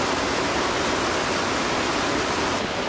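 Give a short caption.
Heavy rain pouring down as a loud, dense, steady hiss.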